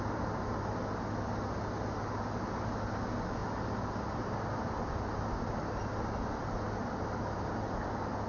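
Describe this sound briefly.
Steady outdoor background rumble with a low hum, unchanging throughout, with no distinct events.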